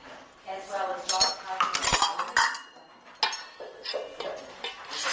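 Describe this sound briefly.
Metal measuring cups and utensils clinking and knocking against stainless steel mixing bowls while flour is measured out.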